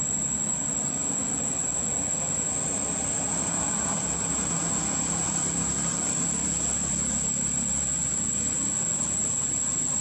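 Steady, high-pitched drone of insects, with the low hum of a motor vehicle engine that grows louder in the middle and eases off again.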